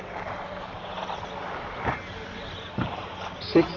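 Radio-controlled 2wd buggy running on an astroturf track: a steady, even motor and tyre noise with no sharp events.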